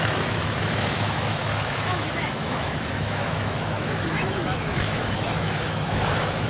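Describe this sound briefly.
Douglas C-47/DC-3 Dakotas taxiing past on grass, their twin radial engines and propellers running with a steady low drone.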